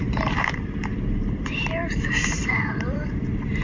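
A person speaking softly, too faintly to make out words, over a steady low hum, with a brief click just under half a second in.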